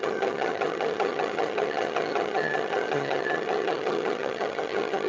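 Battery-powered ball-popping toy dinosaur running on its softest setting: a steady mechanical whir that pulses about six times a second, with a few short high notes over it.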